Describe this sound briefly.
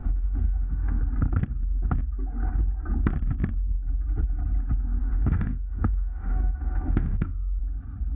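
Crew rowing a sweep-oar racing shell.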